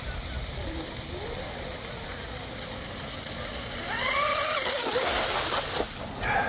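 A 21-inch RC catamaran's 2948 3450 kV brushless motors running at speed on the water: a faint whine early on, then a louder whine that rises and falls in pitch as the boat passes close, about four seconds in, with a hiss of spray.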